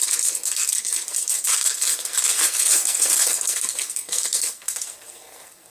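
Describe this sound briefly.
Foil wrapper of a Yu-Gi-Oh! booster pack crinkling as it is torn open by hand: a few light clicks.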